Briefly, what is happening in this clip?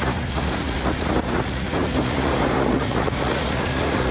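Heavy wind buffeting on the microphone of a Kawasaki Ninja 600 sport bike riding at speed.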